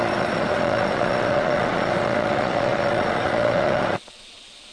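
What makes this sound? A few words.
engine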